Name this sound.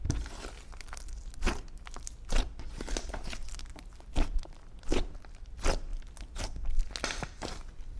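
slime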